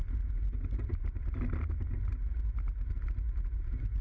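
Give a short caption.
Off-road vehicle driving over a rough track: a steady, loud low rumble of engine and running gear.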